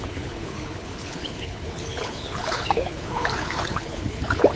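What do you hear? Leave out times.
Feet wading through a shallow, muddy stream.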